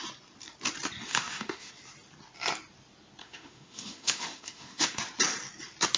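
Scissors cutting open a padded mailer envelope: a run of short, crisp snips at an irregular pace.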